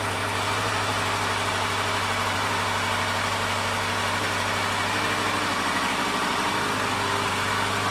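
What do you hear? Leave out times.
Honda CB1100's air-cooled inline-four engine idling steadily.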